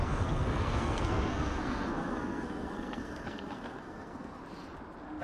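Wind rushing over the camera microphone and mountain-bike tyres rolling on asphalt as the bike coasts downhill; the rush eases off over the second half.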